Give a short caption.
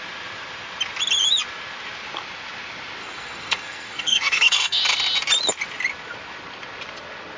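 Main tyres of a Piper Warrior chirping in short high squeaks as the aircraft touches down and rolls out on the runway, over a steady cockpit hiss.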